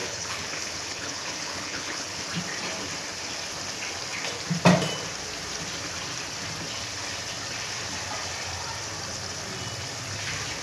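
A pot of fried onions, tomatoes and ginger-garlic simmering in added water on the stove, with a steady bubbling hiss. There is one sharp knock about four and a half seconds in.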